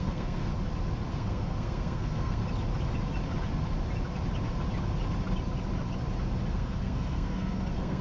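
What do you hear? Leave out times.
Peterbilt 389 semi truck's diesel engine and road noise heard from inside the cab while cruising on the highway: a steady low drone.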